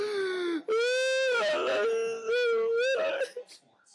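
A young man's exaggerated mock crying: a short falling wail, then several long, drawn-out wails held on one pitch, with a laugh breaking in about halfway through.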